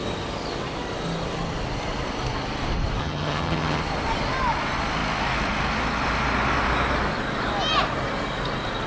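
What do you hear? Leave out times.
Outdoor show-field ambience: indistinct voices of people nearby over a steady low rumble of vehicles and engines, with no single sound standing out.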